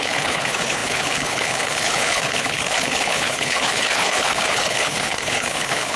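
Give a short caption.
Bicycle coasting fast down a gravel road: continuous crunching of tyres over loose gravel mixed with rapid rattling and clicking, heard through a camera mounted on the bike's seatpost.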